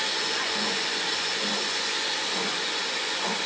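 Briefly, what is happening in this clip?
LMS Jubilee class 4-6-0 steam locomotive 45596 moving off slowly with its train, steam hissing loudly and steadily.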